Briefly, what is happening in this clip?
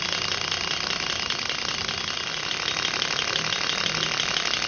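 Gatling six-cylinder Stirling model engine flicked over by hand: a few short bursts of rapid clicking.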